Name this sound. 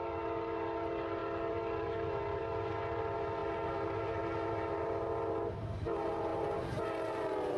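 train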